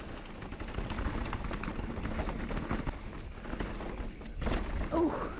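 Mountain bike rattling over brake bumps on a dirt trail descent: a fast, uneven run of knocks from tyres, suspension and frame over low wind rumble on the action camera's microphone, with one heavier thud about four and a half seconds in.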